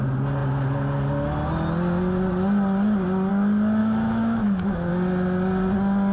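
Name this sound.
race car engine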